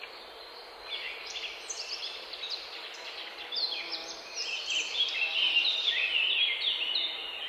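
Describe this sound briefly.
Egg-dipped bread slices frying in oil in a non-stick pan: a crackling sizzle that swells and fades in waves.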